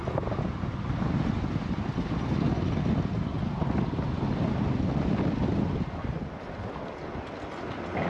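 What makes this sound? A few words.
plow truck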